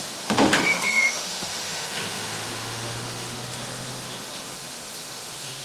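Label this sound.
door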